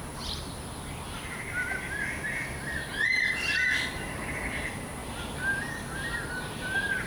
綠屋民宿, 桃米里Puli Township - Bird calls
Bird calls
Zoom H2n MS+XY
Nantou County, Taiwan